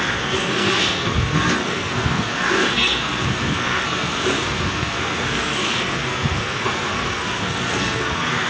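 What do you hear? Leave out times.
Arihant vertical key-cutting machine's motor running steadily while a duplicate key is cut.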